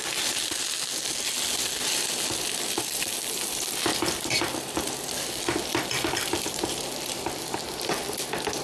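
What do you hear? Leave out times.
Chicken pieces sizzling as they fry in oil in a nonstick frying pan.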